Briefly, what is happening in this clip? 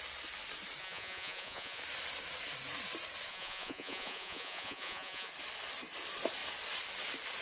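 Broccoli stir-frying in hot oil in a large metal wok: a steady sizzle, with a flat metal spatula scraping and tapping against the pan as it turns the florets.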